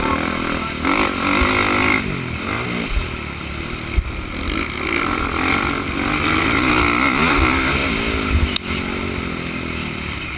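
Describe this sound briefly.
Motocross dirt bike engine, heard from the rider's helmet, revving hard and dropping again over and over as the rider accelerates, shifts and brakes around the track.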